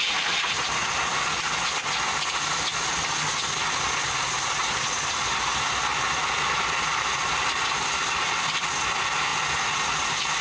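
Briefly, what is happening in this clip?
Steady rushing running noise of an electric train at speed, heard from inside the driving cab. The sound is sped up fourfold along with the picture, and a faint high whine runs through it.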